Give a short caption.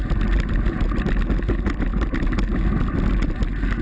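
Mountain bike rolling fast down a dirt singletrack, heard through a bike-mounted action camera: steady heavy wind rush and rumble on the microphone, with light rattles and knocks from the bike over the rough trail.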